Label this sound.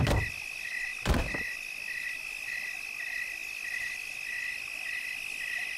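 cricket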